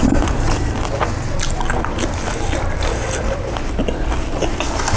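A person chewing and biting food close to the microphone: wet mouth sounds with many small sharp clicks, one louder click about a third of a second in.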